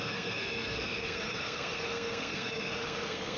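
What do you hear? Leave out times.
Steady machinery noise with a constant hum and several high-pitched whines that dip in pitch and recover a few times.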